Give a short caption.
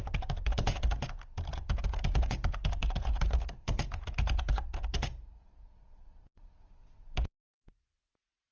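Computer keyboard typing.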